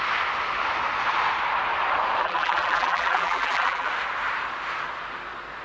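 Boeing 777's Rolls-Royce Trent 800 jet engines at taxi thrust: a steady hissing whoosh that swells as the aircraft passes and eases off near the end.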